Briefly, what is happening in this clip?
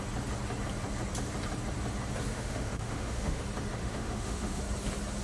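Film soundtrack played back from an HDMI capture.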